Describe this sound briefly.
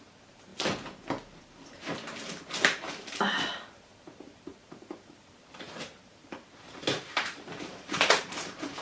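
Large kitchen knife stabbing and sawing through the packing tape and cardboard of a parcel.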